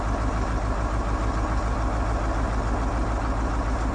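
A 1979 Chevrolet C70 grain truck's Detroit Diesel 8.2-litre V8 turbo diesel idling steadily, with an even low pulse.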